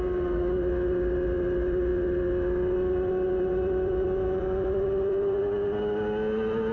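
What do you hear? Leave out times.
600cc racing motorcycle engine held at high revs under load.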